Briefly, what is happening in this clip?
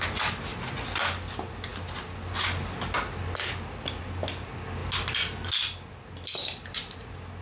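Scattered metallic clinks and knocks of a motorcycle's rear drum-brake parts being handled, as the brake shoes and their springs are worked off the brake panel.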